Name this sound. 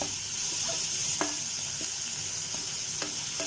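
frying onions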